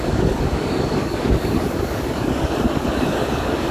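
Wind buffeting the microphone: a steady low rumble with irregular gusts, the strongest about one and a half seconds in.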